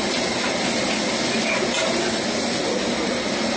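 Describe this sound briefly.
Live trout being netted out of a water tank and dropped into a wicker basket on a scale: a few light knocks and handling sounds over a steady hiss.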